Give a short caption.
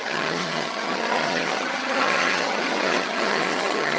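The 120cc Desert Aircraft twin-cylinder two-stroke gas engines of two EG Aircraft Slick 540 radio-control aerobatic planes running together in flight. Their pitch swings up and down continuously as the throttles and the planes' passes change.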